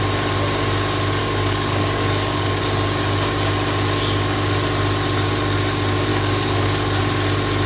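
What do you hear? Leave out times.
Aquarium pump humming steadily, a low even hum that does not change.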